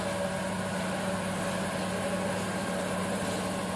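A machine running steadily: an even low hum with one constant tone under it.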